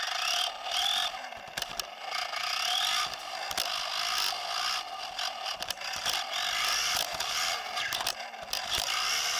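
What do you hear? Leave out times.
Onboard sound of a Team Associated B5M 2WD electric RC buggy racing: the Nosram Comet HD motor and drivetrain whining up and down in pitch with the throttle, with frequent sharp knocks from jumps, landings and bumps.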